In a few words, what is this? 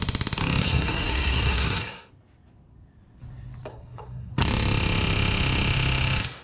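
rivet gun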